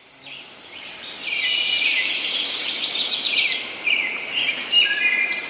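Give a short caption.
Dog-day cicada singing.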